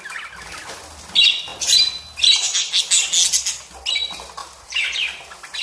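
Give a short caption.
A crowd of budgerigars packed in a carrier crate calling all at once: a loud, dense chatter of high-pitched chirps and screeches that swells and dips in waves.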